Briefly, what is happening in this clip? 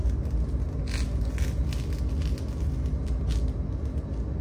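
Silicone spatula scraping under a crisp dosa on a cast-iron tawa, with scattered short scrapes and crackles as the dosa is lifted and folded, over a steady low background hum.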